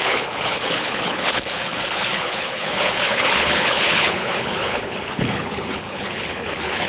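A lit ground spinner firecracker (chakri) spinning on the ground and hissing steadily as it throws sparks, with two short pops, one about five and a half seconds in and one near the end.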